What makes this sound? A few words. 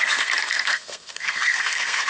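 fishing reel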